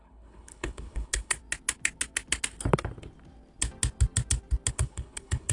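Hobby side nippers snipping and trimming gate nubs off small plastic model kit parts: a fast run of sharp clicks, about seven or eight a second, in two runs with a short pause near the middle, then a brief hiss near the end.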